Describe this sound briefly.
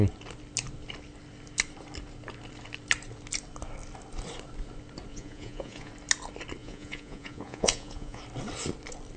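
Close-miked biting and chewing of crisp-fried qazmaq, the crust from the bottom of a plov pot: quiet mouth sounds with sharp, irregular crunches. A faint steady hum runs underneath.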